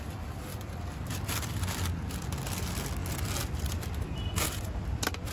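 Street ambience: a steady rumble of passing traffic, with scattered clicks and clatter over it.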